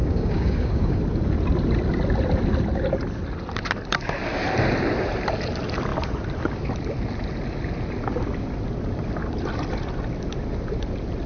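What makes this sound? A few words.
wind and water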